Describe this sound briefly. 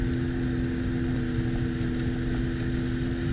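Sea-Doo personal watercraft engine running under way at steady cruising speed.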